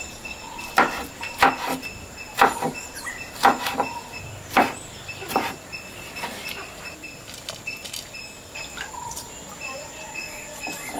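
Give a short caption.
Large kitchen knife chopping garlic cloves and tomatoes on a wooden cutting board.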